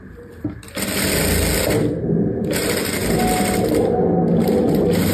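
Industrial single-needle lockstitch sewing machine stitching a shoulder seam, starting about half a second in and then running steadily.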